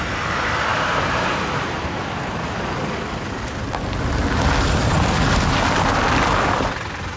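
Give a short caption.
Road traffic: steady road noise with two vehicles passing, each swelling and fading.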